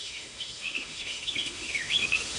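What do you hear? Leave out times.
A chorus of small birds chirping in many quick, short notes over a steady background hiss.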